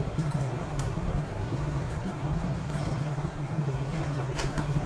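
Steady low hum of kitchen machinery with an even background hiss, broken by a few faint clicks and taps from the worker's handling.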